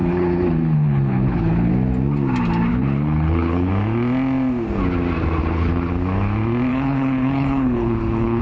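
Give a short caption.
Drift car's engine heard from inside the cabin, running loud with its revs rising and falling again and again through a drift run, over steady tyre-skid noise.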